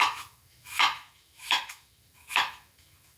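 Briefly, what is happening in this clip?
Knife chopping on a cutting board.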